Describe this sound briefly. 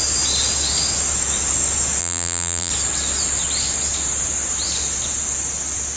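Woodland ambience: a steady high-pitched insect drone.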